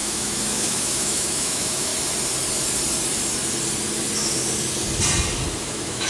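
Steady hiss with a faint low hum, broken by two brief noises a little over four and a half seconds in and again about a second later.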